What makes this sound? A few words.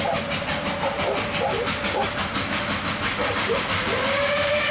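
steam locomotive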